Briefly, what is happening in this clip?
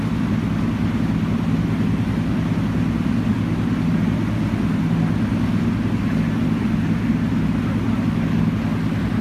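Outboard motor running steadily at speed, with the rush of water and wind over it.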